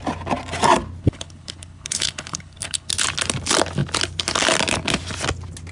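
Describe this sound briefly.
Foil wrapper of a hockey card pack being torn open and crinkled as the stack of cards is slid out.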